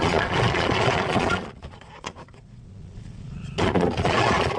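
Small plastic toys rattling and scraping against the bottom of a cardboard box as a hand rummages through them, in two stretches with a quieter pause of about two seconds in the middle.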